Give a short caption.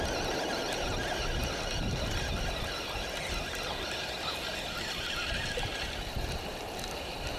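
Wind buffeting the microphone over lapping water, a steady rumbling hiss with gusts.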